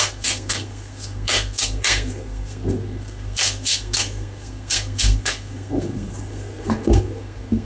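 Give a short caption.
Lenormand oracle cards being drawn one by one off the deck and laid down: a long irregular string of faint, sharp card snaps and flicks.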